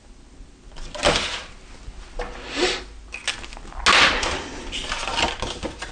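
Card stock and a clear plastic film strip being handled and shifted on a cutting mat: a series of rustles and slides, the loudest about three and a half seconds in.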